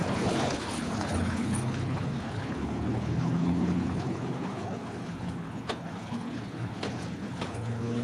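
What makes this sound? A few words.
truck engine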